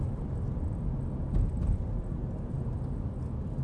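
Steady low rumble of engine and road noise heard inside the cabin of a Toyota Isis 2.0 driving slowly in traffic.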